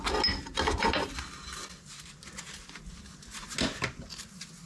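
1992 Geo Tracker rear drum-brake shoes and hold-down pins clicking and rattling against the steel backing plate as they are fitted by hand. A cluster of light metal clicks comes in the first second or so, then a single sharp click near the end.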